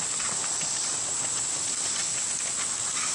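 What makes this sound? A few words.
horse hooves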